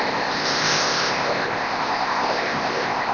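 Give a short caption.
Stream water cascading over boulders in small waterfalls: a steady, full rush of water.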